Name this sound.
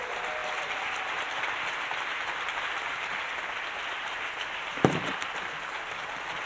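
applause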